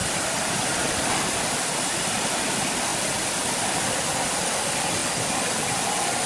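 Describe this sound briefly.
Large horizontal band sawmill ripping lengthwise through a giant log: the blade in the wood gives a steady hiss over the running machine.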